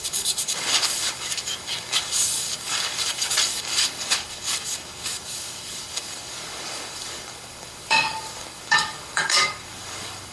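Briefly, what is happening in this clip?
A gloved hand rubs the surface of a freshly etched damascus steel cleaver blade in rapid, even back-and-forth strokes.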